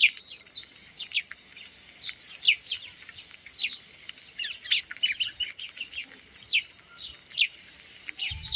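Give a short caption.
Birds chirping.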